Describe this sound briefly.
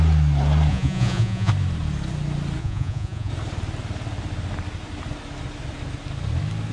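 Maruti Suzuki Omni van's small three-cylinder petrol engine revving under load as the van drives up a rough dirt track, its pitch rising and falling several times.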